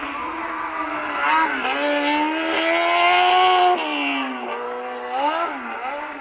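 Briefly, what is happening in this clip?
Rally car engine revved hard, its pitch climbing and dropping again and again through throttle bursts and gear changes as the car is driven round a tight course.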